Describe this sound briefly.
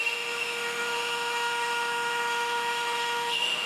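CNC router spindle whining steadily as a quarter-inch end mill pockets an eighth of an inch into a wooden lid.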